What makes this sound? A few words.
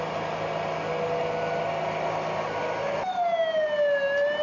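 siren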